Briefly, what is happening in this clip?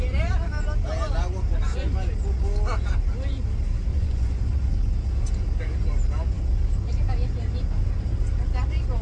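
Steady low rumble of a moving bus, engine and road noise heard from inside the passenger cabin.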